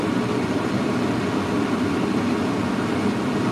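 A steady low rushing noise with no distinct events.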